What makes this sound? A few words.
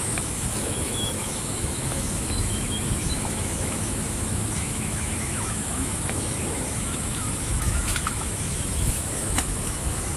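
rooster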